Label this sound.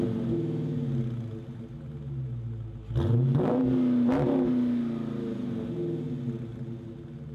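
car engine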